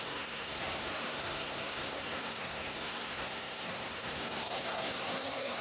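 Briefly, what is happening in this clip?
Steady, loud rushing roar of foundry equipment filling a casting shop where molten stainless steel is being poured into sand moulds, with faint voices underneath.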